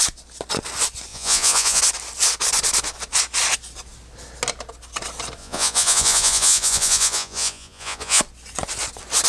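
Hand sanding of laser-cut wooden discs with a sanding sponge: quick back-and-forth rubbing strokes in several bursts with short pauses, taking the roughness off the laser-cut pieces.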